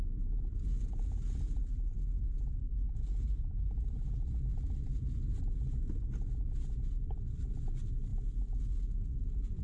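Steady low rumble of a Proton Exora 1.6's engine and tyres, heard from inside the car's cabin while it drives slowly.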